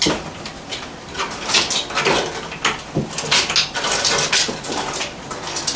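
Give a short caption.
Kittens' claws scratching and scrabbling on the bark of tree-branch climbing posts.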